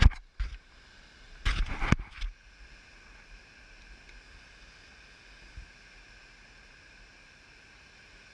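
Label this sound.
water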